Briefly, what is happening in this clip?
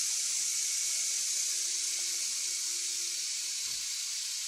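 Lego Technic Aerocar model's electric motors and rotors running steadily after being switched on.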